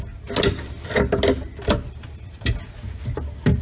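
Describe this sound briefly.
Pliers gripping and turning a faucet mounting nut from under a sink: a series of irregular clicks and knocks, a few of them louder, as the jaws bite and shift on the nut.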